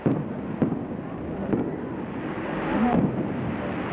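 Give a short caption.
Aerial fireworks display.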